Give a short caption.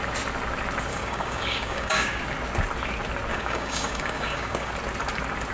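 Coconut milk simmering in a stainless steel pot of fish, a steady bubbling hiss, broken now and then by sharp clinks of a metal spoon against the pot as the cook spoons the sauce over the fish.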